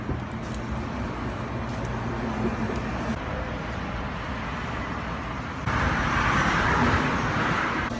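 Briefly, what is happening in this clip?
Edited sequence of outdoor city ambience.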